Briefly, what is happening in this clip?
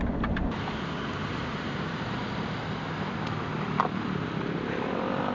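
Car driving slowly over a rough dirt track, heard from inside the cabin: a steady low engine and road rumble with scattered knocks and rattles.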